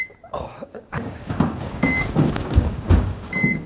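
Hospital heart monitor beeping: a short single-pitched beep about every one and a half to two seconds, marking the patient's pulse. Under it are rustling and a few soft knocks.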